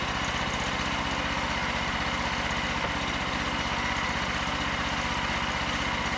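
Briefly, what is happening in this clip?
Frontier OS27 bandsaw mill's petrol engine running steadily under load as the band blade cuts along a Douglas fir log.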